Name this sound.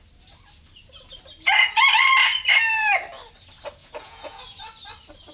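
chicken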